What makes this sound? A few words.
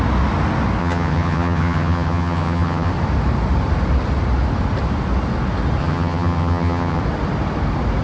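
traffic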